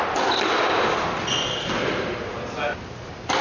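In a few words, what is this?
squash ball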